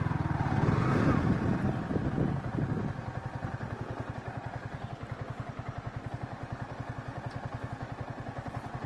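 Yamaha R15 V3's single-cylinder engine running at low speed with a rapid, even pulsing beat, louder for a couple of seconds near the start, then steady as the bike rolls slowly.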